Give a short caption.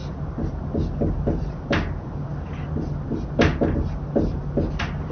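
Dry-erase marker writing on a whiteboard: faint strokes and a scatter of small, sharp clicks as the tip meets the board.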